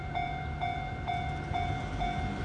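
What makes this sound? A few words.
level crossing bell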